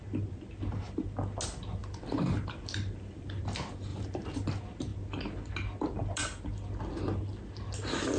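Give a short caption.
Close mouth sounds of a person biting and chewing ripe mango flesh off the skin: scattered smacks and clicks.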